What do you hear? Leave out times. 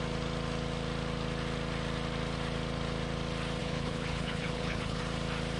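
Gas pressure washer's small engine running steadily, with the hiss of the water jet spraying the rusty seat springs and frame.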